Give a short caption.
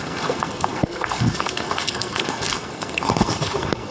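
Shallow water in an inflatable paddling pool sloshing and splashing as a Belgian Malinois wades and is moved about in it. A few sharp knocks cut through.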